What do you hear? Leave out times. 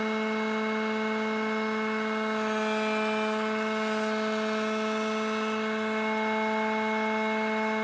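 Wood spindle moulder (shaper) running without cutting: a steady, even machine whine.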